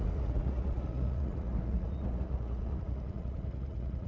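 Royal Enfield Interceptor 650's parallel-twin engine running steadily at road speed, mixed with wind and tyre noise, growing a little quieter near the end.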